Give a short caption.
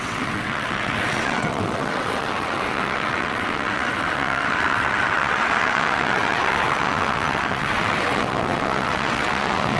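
Diesel engine of a Pierce tiller ladder fire truck running as it pulls out of the station and drives off.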